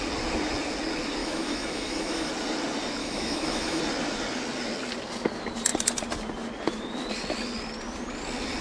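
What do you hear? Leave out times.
Mountain bike riding downhill at speed: a steady hum of the tyres rolling.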